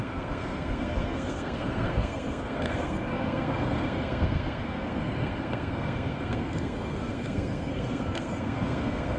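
Airbus A319-132 airliner's IAE V2500 turbofan engines on final approach and flare for landing: a steady rushing jet noise with a thin high whine running through it.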